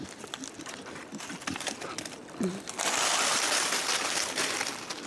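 Dry twigs and leaf litter crackling and rustling as hands and a knife dig around a mushroom caught in roots. Faint scattered crackles at first, then a loud, dense stretch of crackling about three seconds in, lasting nearly two seconds.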